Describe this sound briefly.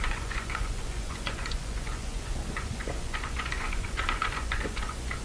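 Computer keyboard being typed on in several short bursts of keystrokes with brief pauses between them.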